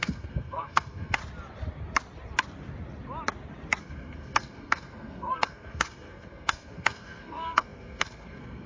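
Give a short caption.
Frescobol paddles striking a rubber ball in a continuous rally.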